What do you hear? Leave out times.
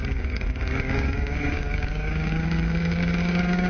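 Rotax Junior kart's 125cc two-stroke engine at racing speed, heard onboard.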